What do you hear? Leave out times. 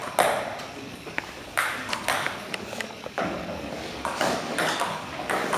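Table tennis ball clicking sharply off the bats and the table in a rally, in an irregular rhythm, with the hits echoing in a large hall.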